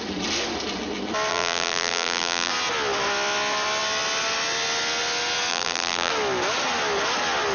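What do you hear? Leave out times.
Race car engine accelerating hard through the gears, heard on board: the pitch climbs steadily and drops sharply at each upshift.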